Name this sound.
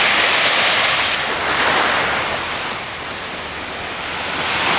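waves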